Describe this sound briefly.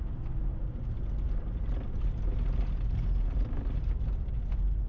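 Car driving on a packed-snow road at about 35–40 km/h: a steady low rumble of tyres and engine, with faint scattered clicks.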